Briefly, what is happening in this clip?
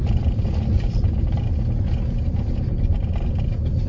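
Car driving, heard from inside the cabin.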